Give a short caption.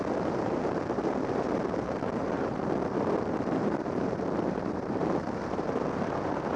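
Freefall wind rushing over a skydiving camera's microphone: a steady, loud rush of noise.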